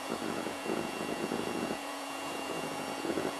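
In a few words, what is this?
hand mixer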